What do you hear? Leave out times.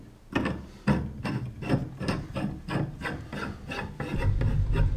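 Metal and plastic parts of a 3D printer's X-axis gantry knocking and rubbing as the assembly is handled and fitted: a few separate sharp knocks.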